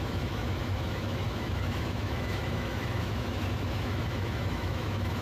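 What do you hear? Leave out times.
Steady low machinery drone with an even rushing hiss over it, unchanging throughout.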